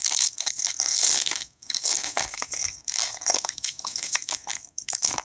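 Foil booster pack wrapper of Pokémon trading cards crinkling and crackling in irregular bursts as it is torn open by hand.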